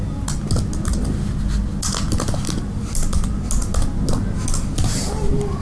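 Typing on a computer keyboard: a dozen or so irregular keystrokes, with a louder noisy burst near the end.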